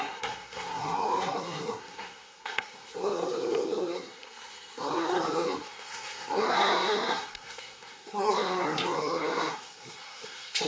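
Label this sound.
dog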